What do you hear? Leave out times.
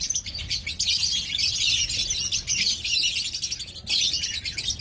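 A flock of lovebirds chattering, many high chirps and twitters overlapping in a continuous din that eases off briefly a few times.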